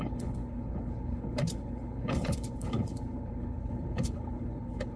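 Steady low hum inside a car that won't drive off, with a handful of short clicks and knocks: one about one and a half seconds in, a quick pair near two and a half seconds, one at three seconds and one about four seconds in.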